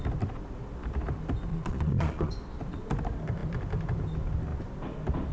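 Computer keyboard typing: irregular, quick keystroke clicks as code is entered, over a low steady hum.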